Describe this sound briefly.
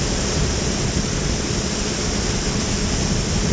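Motorboat engine running at a steady drone, with wind and water rushing past.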